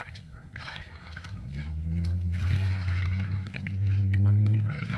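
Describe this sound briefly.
A hand stirring and sloshing soapy water in a bucket.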